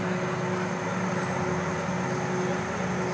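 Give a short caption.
Heavy engine running at a steady speed, an even low drone.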